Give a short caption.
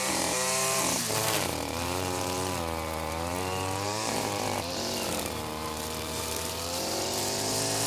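Petrol brush cutter running hard, its small engine revving up and down as the cutting line works through tall grass, with recurring bursts of high hiss.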